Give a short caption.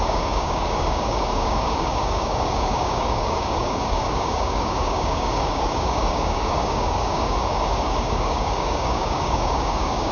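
Steady, loud rumbling noise that holds level throughout, with no distinct events in it.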